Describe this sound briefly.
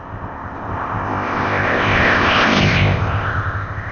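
A motor vehicle passing by.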